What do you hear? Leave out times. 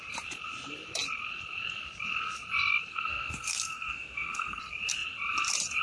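A chorus of frogs calling at night, a steady pulsing trill at two pitches with scattered sharp clicks throughout.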